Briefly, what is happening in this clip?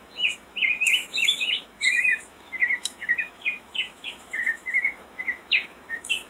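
Small songbirds chirping and calling almost without pause, a steady stream of short, high, varied notes.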